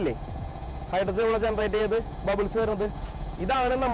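A man talking in Malayalam over a small motorcycle engine idling steadily underneath. The engine runs with a homemade water-electrolysis hydrogen generator switched on.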